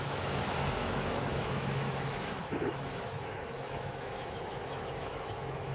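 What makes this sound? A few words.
engine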